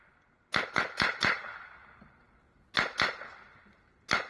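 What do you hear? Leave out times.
A 7.62x39 AR pistol firing about thirty shots in quick strings of two to seven.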